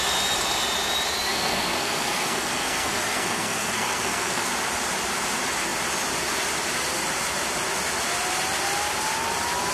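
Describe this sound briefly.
Mi-8 helicopter's twin turboshaft engines and rotor running close by, loud and steady.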